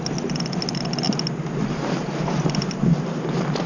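Fishing reel clicking rapidly with a high ringing tone for about the first second and a half, then stopping, followed by a few light knocks of handling near the end.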